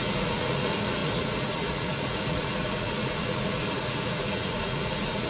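Pink noise test signal played through a studio monitor speaker, a steady, even hiss, used to calibrate the monitor's level to about 75 dB SPL at the listening position.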